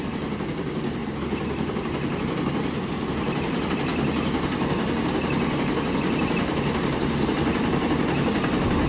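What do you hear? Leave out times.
Standard self-propelled combine harvester running steadily as it cuts and threshes paddy, its engine and machinery making a continuous mechanical noise.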